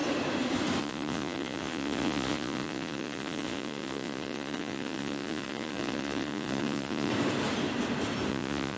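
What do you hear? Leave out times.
Double-stack intermodal container freight train passing close by, loud and steady: its wheels running on the rails as the well cars go by one after another.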